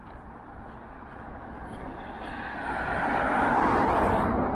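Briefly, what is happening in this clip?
A car passes on a main road.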